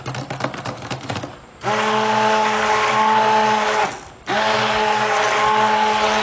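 Stick (immersion) blender in a bowl of cold process soap batter. For about two seconds the blender head knocks and scrapes in the bowl with the motor off. Then the motor runs with a steady hum for about two seconds, stops briefly, and starts again, pulse-blending the batter toward a light trace.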